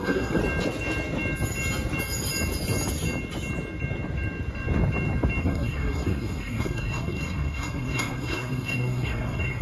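Metra bilevel passenger cars rolling past a grade crossing: a loud steady rumble with repeated wheel clacks over the rails, while the crossing bell rings throughout. Near the end a low engine hum grows as the locomotive at the rear of the train draws near.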